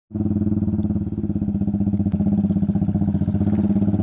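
Motorcycle engine pulling up a steep dirt slope under throttle, its exhaust beating in a rapid, even rhythm and getting louder over the first couple of seconds.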